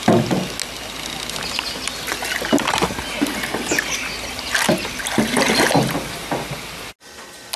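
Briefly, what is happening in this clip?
A wooden paddle dipping and sloshing water beside a small boat.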